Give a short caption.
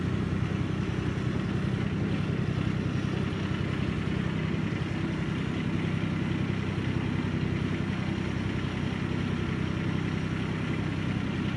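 Riding garden tractor engine running steadily as the tractor drives along slowly.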